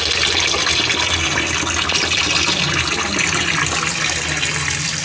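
Tap water running steadily into a kitchen sink while raw chicken pieces are washed under it.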